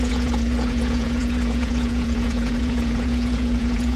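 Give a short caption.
Aquarium gravel siphon draining tank water through its hose into a container below, a steady pouring splash that runs without a break, with a constant low hum under it.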